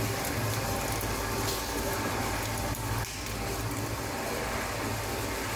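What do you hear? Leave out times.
Kolbe MW52-120 mixer-grinder running under load, its worm pushing meat out through the cutting plate with a steady low hum and grinding noise.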